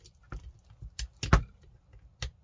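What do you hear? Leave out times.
Handling noises from an airsoft rifle's lower receiver and trigger parts being worked on by hand.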